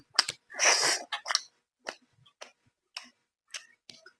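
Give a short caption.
Close-up open-mouth chewing of roti soaked in chicken curry: quick runs of wet smacking clicks that stop and start with short pauses.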